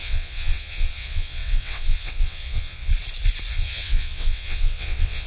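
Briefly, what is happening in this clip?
Mountain bike tyres rolling over a trail covered in dry fallen leaves, a steady crackling hiss, over a constant low rumble from the rough ride, with a few sharp clicks.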